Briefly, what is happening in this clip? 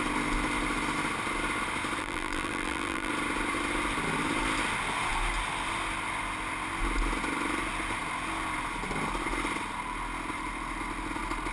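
Kawasaki KX500 two-stroke single-cylinder motocross engine running under way, its pitch rising and falling as the throttle is worked.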